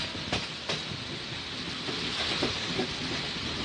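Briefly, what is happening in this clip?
Passenger train running, heard from an open carriage doorway: a steady rumble with wheels clacking over the rail joints.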